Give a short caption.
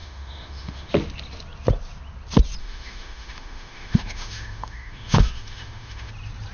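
A steel digging bar jabbed into grassy soil again and again: seven irregular thuds.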